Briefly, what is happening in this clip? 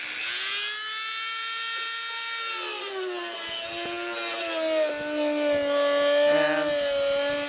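Dremel rotary tool running at high speed.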